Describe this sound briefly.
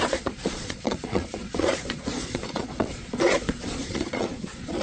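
Long thin wooden rolling pin rolling flatbread dough out on a floured wooden board.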